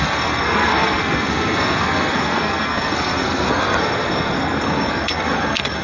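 Steady outdoor background noise of distant traffic and wind, with two sharp clicks about half a second apart some five seconds in.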